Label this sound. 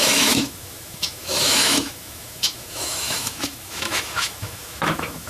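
utility knife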